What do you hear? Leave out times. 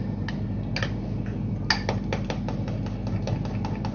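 Steel spoon clinking against a glass bowl while briskly stirring a thick semolina-milk pudding batter: a few separate clicks.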